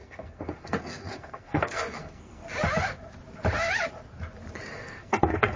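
Handling noise of braided faucet supply hoses and a rubber pull-down hose being fed through a faucet's metal shank and retaining clip: scattered light clicks and knocks, with rubbing scrapes as the hoses slide against the metal.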